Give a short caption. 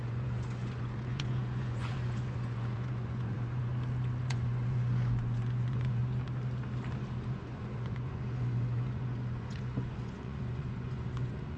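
Boat's outboard motor running at a steady speed, a constant low drone with an even rush of noise over it.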